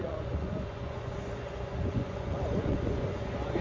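Tractor engine running steadily under load as it drags a disc harrow through loose ploughed soil, a continuous low rumble.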